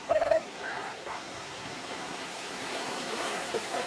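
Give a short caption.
Elephant seals calling.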